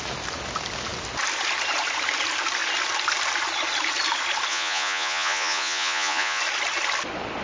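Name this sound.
stream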